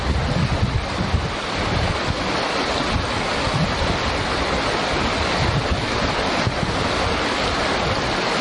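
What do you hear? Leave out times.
Small creek rushing and babbling over its bed in a steady, unbroken wash of water. Irregular low rumbles of wind buffet the microphone.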